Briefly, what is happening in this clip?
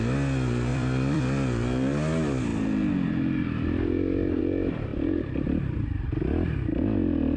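Dirt bike engine, ridden, its revs rising and falling over and over as the throttle is opened and closed.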